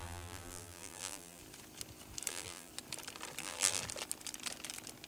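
Scattered small clicks and crinkling from a cat-food packet being handled, with one sharper click about four seconds in, over a low steady background hum.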